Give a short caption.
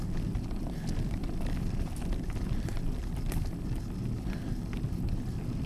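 Mountain bike being ridden over a dirt and gravel trail: a steady low rumble of wind and tyre vibration on the camera microphone. Scattered sharp clicks and rattles from the bike and the gravel break through it.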